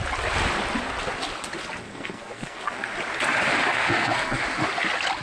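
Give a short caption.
Shallow sea water lapping and washing against rocks, with small splashes.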